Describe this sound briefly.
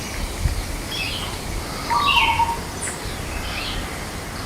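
Birds calling in the open.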